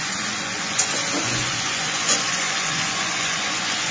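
Vegetables sizzling steadily in a steel pan as they are stirred with a metal spatula, with three light clicks of the spatula against the pan in the first half.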